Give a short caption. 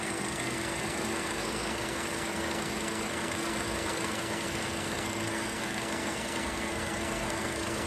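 Toyota RAV4 engine idling steadily, with a constant low hum and drone.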